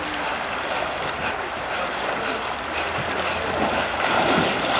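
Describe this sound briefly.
Appenzeller Sennenhund swimming through a river.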